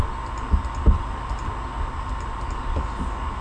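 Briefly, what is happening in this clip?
Scattered soft clicks of a computer mouse and keyboard, a few low thumps among them.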